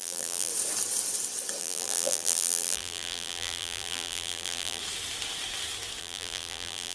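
Tofu cubes, shallots and garlic sizzling in hot oil in a non-stick frying pan, with small clicks as they are stirred with wooden chopsticks. About three seconds in the sizzle becomes a little quieter.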